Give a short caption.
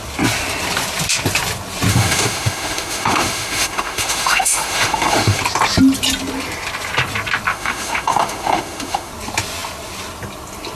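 Scattered clinks, knocks and rustles of metal camp cookware being handled: pots and lids set down and moved and a canteen and cup handled.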